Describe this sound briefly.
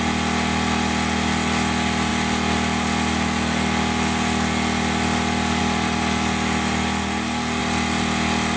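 A machine running steadily and loudly.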